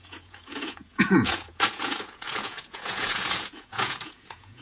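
Plastic crisp packet crinkling in irregular bursts as it is picked up and handled, loudest about three seconds in. A brief vocal sound comes about a second in.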